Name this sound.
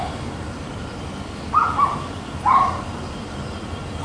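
animal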